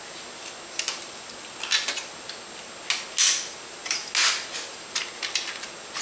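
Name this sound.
laptop casing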